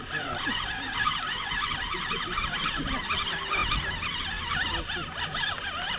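A flock of birds calling non-stop, many overlapping high squealing calls, with a low steady hum underneath.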